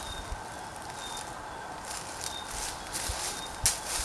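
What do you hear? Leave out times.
Footsteps and rustling through dry leaf litter and ferns, with irregular sharp snaps and clicks from twigs and handled gear.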